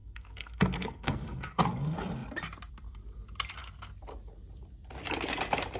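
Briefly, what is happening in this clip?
Plastic and die-cast toy vehicles clattering and knocking together as a hand rummages through a tub of them. A few separate knocks come first.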